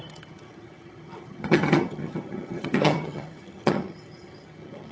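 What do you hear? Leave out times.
Sheet-metal MCB distribution box being handled.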